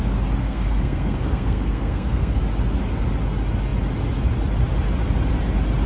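Steady low rumble of city street background noise, even throughout with no distinct events.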